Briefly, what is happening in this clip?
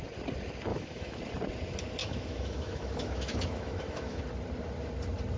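Open-roofed safari vehicle driving along a dirt track: a steady low engine and road rumble with an even hum, and scattered clicks and rattles from the body over the bumps.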